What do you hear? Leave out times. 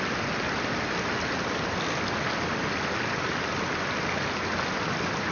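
Shallow rocky forest stream running over stones.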